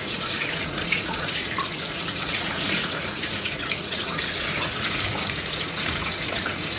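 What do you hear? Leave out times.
Water running in a steady stream into the plastic spin tub of a Costway mini twin tub washing machine as it fills, with a couple of faint knocks.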